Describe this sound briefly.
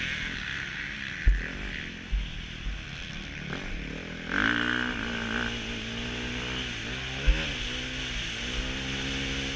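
Motocross bike engine revving up and down hard between gears and corners as it is raced around the track, heard through a helmet-mounted camera with wind noise. Scattered sharp knocks come from the bike hitting bumps and landing.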